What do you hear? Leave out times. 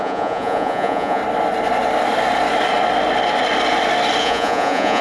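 Spindle gouge cutting a spinning wooden blank on a lathe: a continuous hiss of shavings peeling off over the lathe's steady hum.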